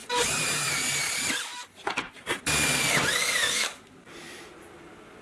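Cordless drill boring into a plywood disc in two runs of about a second each; in the second the motor's whine dips as the bit bites into the wood, then picks up again. Just before, a short scratchy brushing as sawdust is swept off the bench.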